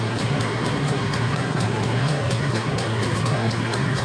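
German Pool halogen air fryer running: its fan gives a steady whir while its clockwork timer dial ticks rapidly and evenly.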